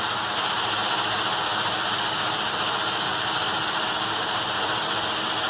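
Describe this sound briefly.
Passing train: a steady, unbroken mechanical rumble and rushing noise that holds at an even level throughout.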